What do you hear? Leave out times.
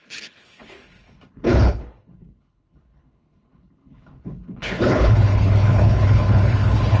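Kärcher hot-water pressure washer running at low pressure to heat water, its pump motor humming steadily under the hiss of water jetting from the spray gun into a plastic barrel.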